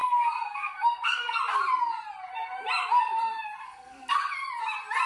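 Miniature schnauzer howling: a run of high, wavering howls that slide downward in pitch, with a brief break about three and a half seconds in. Near the end, hands clap rapidly.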